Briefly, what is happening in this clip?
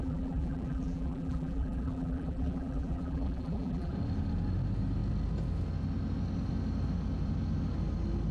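LiAZ-5292 city bus heard from inside, its engine and running gear making a steady low drone.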